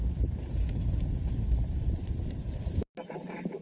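Low rumble and buffeting from a moving safari vehicle's ride, with a few knocks, which cuts off abruptly a little over two and a half seconds in.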